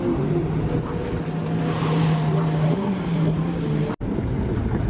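Motorboat engine running at a steady pitch over rushing water and wind noise on the microphone. The sound cuts out for an instant about four seconds in.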